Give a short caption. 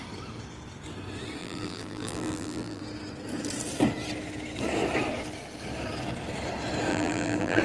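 Axial SCX6 Honcho radio-controlled rock crawler driving slowly.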